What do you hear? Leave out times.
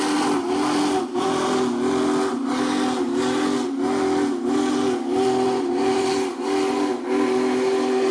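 Union Pacific Big Boy 4014's steam chime whistle sounding one long, nearly unbroken blast of several notes together, wavering in places, as a warning to people on and near the tracks. Hissing steam and a run of sharp beats from the moving locomotive lie beneath it.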